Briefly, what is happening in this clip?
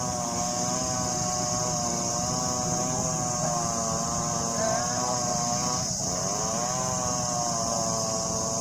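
Car engine heard from inside the cabin while driving, its pitch climbing as it pulls.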